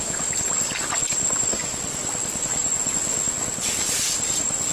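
Light knocks and rustles of a man moving about and handling fishing tackle in a small aluminium boat, with a brief hissing rustle about four seconds in, over a steady high-pitched hum.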